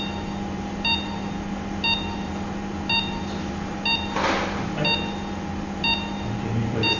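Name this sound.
patient monitor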